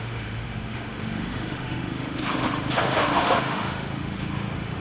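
A cast net slapping down onto pond water, a brief rushing splash about halfway through. A steady low mechanical hum runs underneath.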